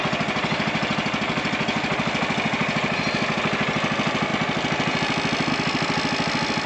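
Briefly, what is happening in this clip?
Tractor engine running steadily while the front-end loader handles a log.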